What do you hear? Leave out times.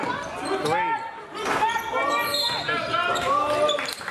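Basketball game on a hardwood gym court: the ball dribbling, sneakers squeaking and players' voices, with no break in the sound.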